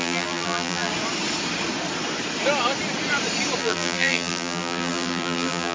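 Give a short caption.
Outdoor ambience of a station crowd: scattered voices of people talking over a steady low rumble.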